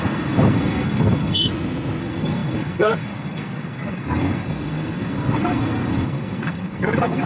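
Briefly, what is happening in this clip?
Wind buffeting the microphone of a moving motorcycle, over the bike's engine and passing road traffic.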